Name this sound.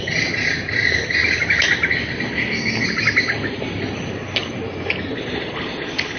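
insects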